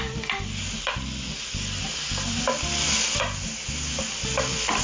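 Diced beef steak sizzling in hot butter in a ceramic nonstick frying pan, a steady hiss, while a wooden spatula stirs the meat and taps sharply against the pan a number of times.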